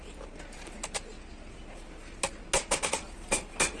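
A quick series of sharp metallic clinks, about seven in a second and a half in the second half, as a truck clutch disc is knocked and set against the cast-iron pressure plate.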